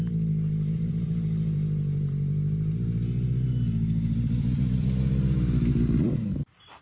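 Benelli TNT 600i's inline-four engine running steadily at low revs, rising slightly near the end before the sound cuts off suddenly about six seconds in.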